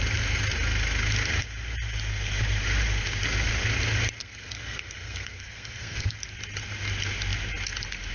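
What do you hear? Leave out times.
Racing kart's engine running hard at speed, heard from a camera mounted on the kart, under a heavy low rumble and scattered clicks and crackles.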